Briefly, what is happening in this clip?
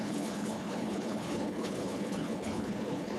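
Steady low hum of equipment or ventilation running, with a few faint rustles.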